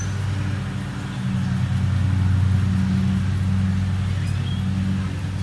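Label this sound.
mechanical hum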